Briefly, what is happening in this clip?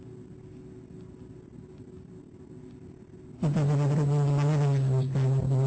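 A steady low engine-like rumble.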